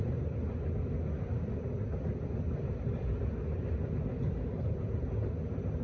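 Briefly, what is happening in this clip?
1973 St. Louis-built R44 subway car running between stations, heard from inside: a steady, even rumble of the train in motion.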